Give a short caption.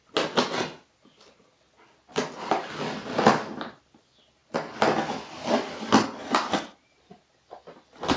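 A blade cutting along the packing tape on top of a cardboard box, rasping in four separate strokes.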